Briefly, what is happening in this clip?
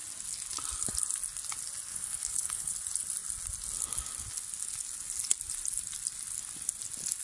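Oil sizzling steadily in a cast-iron skillet as potato halves and vegetable pieces fry over a wood fire, with scattered crackles from the burning wood.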